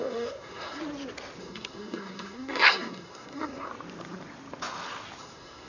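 Bernese Mountain Dog puppies whining and crying in wavering pitches as they play, with one louder, higher cry about two and a half seconds in.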